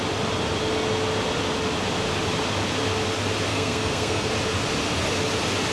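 Steady rushing hum of machinery on a shinkansen station platform, even in level throughout, with a faint held tone over it.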